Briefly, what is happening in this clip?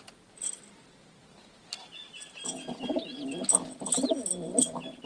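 Domestic pigeons cooing: three long bouts of low, rolling coos.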